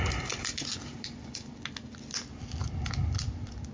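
Foil booster-pack wrapper crinkling and crackling in the fingers as its crimped top seal is picked at and pulled, a stubborn seal that won't tear open easily. Faint scattered crackles, with one sharper snap a little past halfway.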